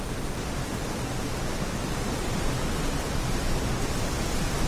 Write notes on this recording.
moor landscape, strong wind heard in a shelter, (Sony PCM D50, Primo EM172)